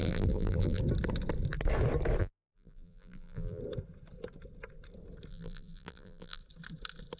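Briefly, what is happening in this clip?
Muffled water sloshing and gurgling picked up underwater by a swimmer's action camera, heavy in the low end with uneven surges.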